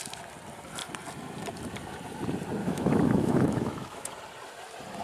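Wind buffeting the microphone over running water, with a stronger gust of low rumble about halfway through and scattered light clicks.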